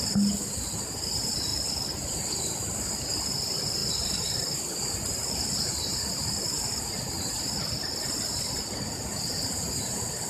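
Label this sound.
insects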